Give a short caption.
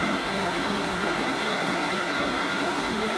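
Ikeda RM-1575 radial drill running, its geared head giving a steady whine of several tones.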